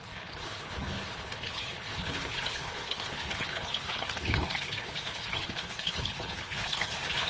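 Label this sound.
frying food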